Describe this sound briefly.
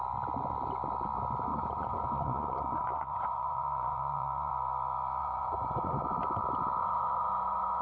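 Muffled underwater sound through a submerged camera: a steady hum of several tones.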